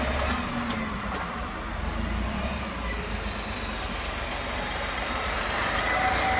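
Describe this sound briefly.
Carraro Compact V75 tractor's Deutz diesel engine running, with a thin whine over the low rumble that shifts a little in pitch.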